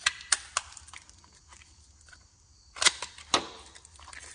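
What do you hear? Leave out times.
Hands opening a paper parts package with a folding knife: scattered clicks and paper rustles.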